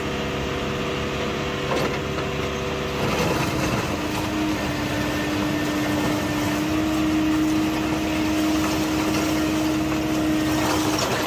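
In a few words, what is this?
backhoe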